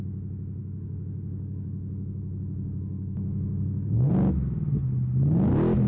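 Ford Raptor R's supercharged 5.2-litre V8, freshly started, idling steadily, then revved twice in the last three seconds, each rev a quick rise and fall in pitch.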